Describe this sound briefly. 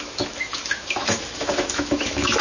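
Call ducklings splashing and dabbling in a shallow tray of water: irregular small splashes and drips.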